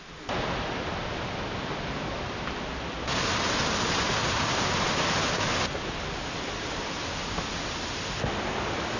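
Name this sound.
waterfall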